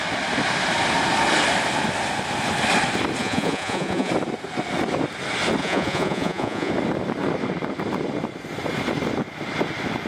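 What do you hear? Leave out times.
Airbus A319 airliner with IAE V2500 turbofans landing and rolling out on the runway.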